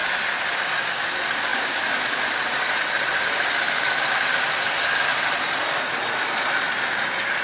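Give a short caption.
Marx tinplate toy electric train, a small steam locomotive and its floodlit tender, running steadily along three-rail tinplate track: the geared motor whirring and the wheels rattling on the metal rails.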